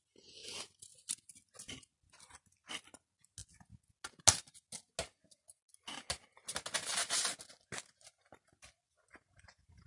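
Scattered light clicks, taps and scuffs of a Pomeranian pushing and mouthing a small plastic ball on paving stones, with one sharper click about halfway through and a longer scuffle after it.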